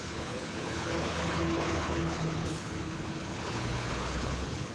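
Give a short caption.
A large vehicle passing close by, its engine and tyre noise swelling up and easing off again, over the steady road noise of the vehicle being ridden in.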